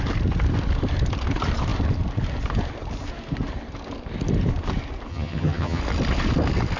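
Wind buffeting the camera microphone over the crunch of an Orbea Oiz mountain bike's tyres on a loose, rocky trail descent, with quick clicks and rattles from the bike over the rocks. It eases off for a second or two about halfway, then picks up again.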